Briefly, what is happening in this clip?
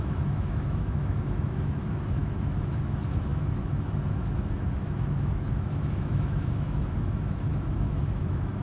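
Jaguar XJS cruising at steady highway speed, heard from inside the cabin: a steady low drone of engine and road noise.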